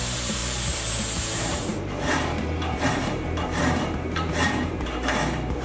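Angle grinder's disc grinding a steel piece clamped in a vise: a steady high-pitched grinding for about two seconds, then rougher, uneven scraping as the disc is worked back and forth across the metal.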